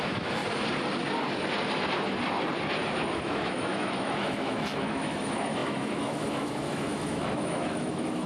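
Jet engine noise from a pair of F-14 Tomcat fighters flying past overhead: a steady, even rush without any breaks.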